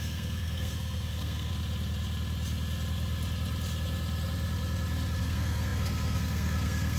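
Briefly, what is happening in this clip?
Farmall Cub tractor's small four-cylinder engine running steadily while pulling cultivator plows through a corn row.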